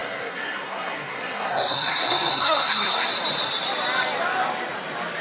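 Arena crowd chatter that swells from about one and a half seconds in. Over it, a long, high, steady whistle is held for about two and a half seconds.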